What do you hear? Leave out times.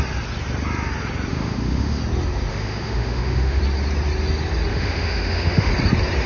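Outdoor city street ambience.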